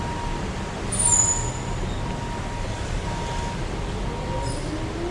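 City street traffic: a steady rumble of passing vehicles, with a brief high squeal about half a second in and a rising whine near the end.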